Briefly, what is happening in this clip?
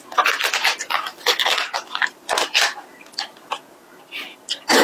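Thin plastic drink bag crinkling and rustling in irregular bursts as it is handled, with a few sharp clicks as a straw is pushed into it.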